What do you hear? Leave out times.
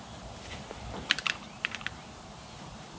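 Irregular light clicks and taps of plastic parts being handled: gloved hands working a fuel line and grommet assembly into the plastic fuel tank of an Echo CS-360T chainsaw, with a faint steady low hum underneath.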